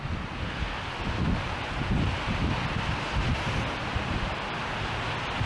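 Wind blowing across the microphone: a steady rushing noise with irregular low buffeting gusts.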